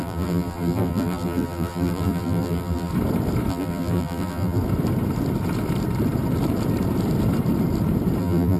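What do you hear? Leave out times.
Steady wind rush and buffeting on a handlebar-mounted action camera's microphone as the bicycle rolls along, with a low rumble of tyres over paving stones.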